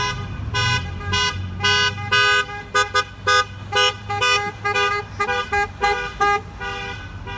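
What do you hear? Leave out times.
Car horns honking over and over in short toots, with overlapping horns of different pitch.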